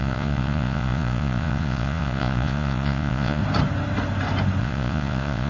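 Komatsu PC200 hydraulic crawler excavator's diesel engine running steadily while it digs, with a few faint knocks.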